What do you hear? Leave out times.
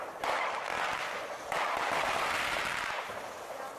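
New Year's fireworks set off at ground level.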